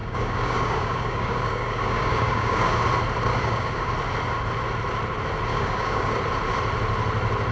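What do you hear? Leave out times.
A vehicle's engine running steadily, its low hum shifting slightly in pitch now and then.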